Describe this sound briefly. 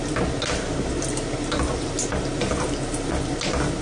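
Two wooden spoons stirring thick bolognese sauce in a frying pan.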